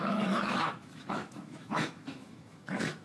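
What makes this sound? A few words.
dog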